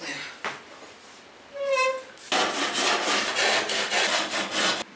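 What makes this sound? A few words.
handsaw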